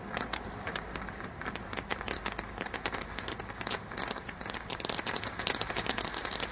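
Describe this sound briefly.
Golden Flower garden fountain firework burning.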